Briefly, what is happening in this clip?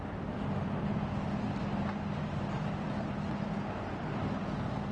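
Steady din of diesel demolition excavators working, a low engine hum under a constant rushing noise, with a few faint knocks.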